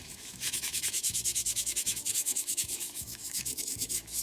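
Toothbrush bristles scrubbing a wet, soapy brass clock plate in quick, even back-and-forth strokes, several a second, working old oil and dirt off the clock movement's plate.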